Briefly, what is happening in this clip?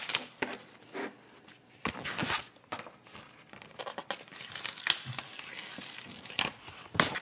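Paper stickers being peeled off their glossy backing sheets and pressed onto a sticker book page: irregular crinkling and peeling rustles with light taps.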